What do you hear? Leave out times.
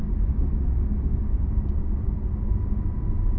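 A Porsche sports car heard from inside the cabin while driving.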